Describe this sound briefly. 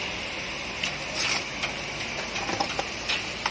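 Stick (shielded metal arc) welding arc crackling steadily as a vertical weld is run along a steel plate seam, with a few louder pops here and there. This is the final finishing pass on the joint.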